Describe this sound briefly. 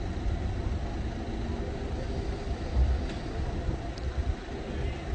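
A waiting car's engine idling steadily, with a low rumble and a few louder moments.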